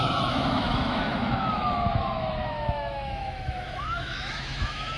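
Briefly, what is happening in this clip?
Police car sirens wailing, several at once, overlapping, each slowly rising and falling in pitch.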